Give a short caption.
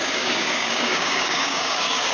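Model railway Terrier tank locomotive running along the track.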